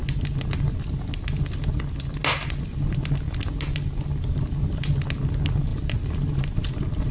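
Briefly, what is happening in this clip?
Wood campfire burning.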